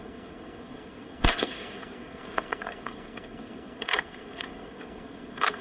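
A Ruger 10/22 fires a single CCI Quiet .22 LR round, a 710 fps subsonic load, with a sharp, quiet crack and a short echo about a second in. The round is too weak to cycle the action and the case fails to eject. Two clicks follow as the action is worked by hand to clear it.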